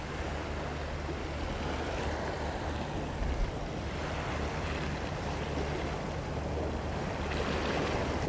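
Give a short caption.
Sea waves washing against shoreline rocks, swelling and easing, with wind buffeting the microphone.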